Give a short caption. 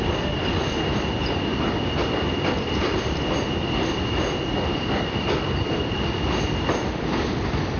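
Vintage New York subway train (BMT Triplex D-Type cars coupled with the Train of Many Metals) running around a curve on an elevated steel structure, wheels clicking over rail joints.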